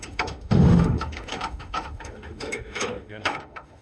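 A heavy thump about a second in, followed by a run of scattered clicks, knocks and light rattles.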